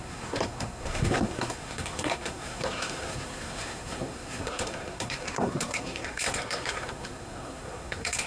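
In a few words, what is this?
dipstick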